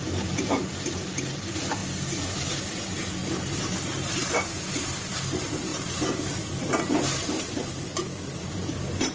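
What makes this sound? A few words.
frying pan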